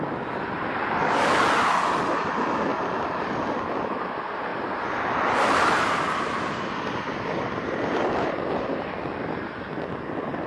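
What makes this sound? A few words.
wind noise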